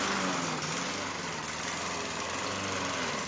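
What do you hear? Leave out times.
Walk-behind rotary lawn mower's small engine running as it is pushed through snow, its pitch wavering up and down under the load.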